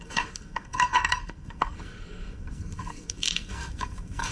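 Screwdriver turning a wood screw through a steel M1917 rifle buttplate into a wooden Thompson buttstock: irregular sharp metallic clicks and short creaking scrapes, with a longer scrape about three and a half seconds in.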